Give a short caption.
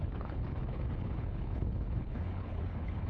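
Wind buffeting the microphone as a steady low rumble, with a few light clicks.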